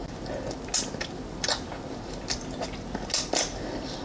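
Close-miked chewing of a chocolate-coated coconut ice-cream bar: a string of sharp wet mouth clicks and crackles, about eight of them, the loudest a little over three seconds in.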